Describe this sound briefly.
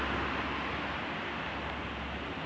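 Car traffic passing on a street.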